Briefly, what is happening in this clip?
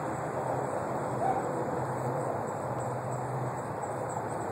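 Steady outdoor backyard ambience.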